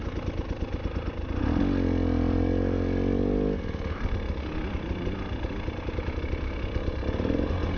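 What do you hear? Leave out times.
Dirt bike engine running as the bike rides along a rough trail, heard from on the bike itself.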